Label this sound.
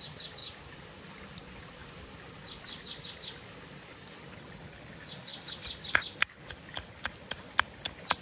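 bird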